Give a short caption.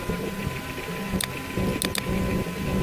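Computer mouse button clicking: single clicks and pairs.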